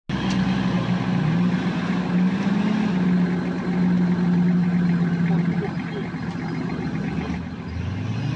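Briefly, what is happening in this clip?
Engines of modified off-road 4x4s working under load up steep dirt slopes, the pitch rising and falling with the throttle.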